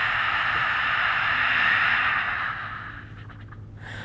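A woman's long, forceful exhale through a wide-open mouth, the breathy "ha" of lion's breath pranayama, fading out about three seconds in.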